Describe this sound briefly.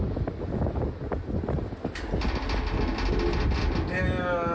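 Disney Skyliner gondola cabin rumbling and knocking as it rides the cable.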